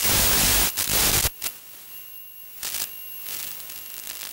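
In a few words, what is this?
radio static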